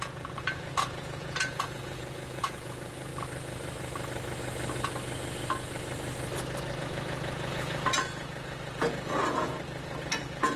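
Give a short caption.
Backhoe engine running steadily at idle.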